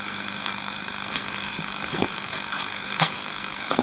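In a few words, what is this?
craft awl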